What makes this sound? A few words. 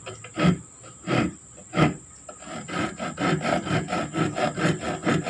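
hand saw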